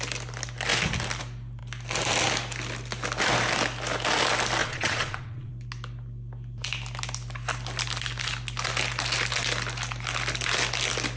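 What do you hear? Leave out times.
Plastic sausage packaging crinkling and tearing as it is pulled open.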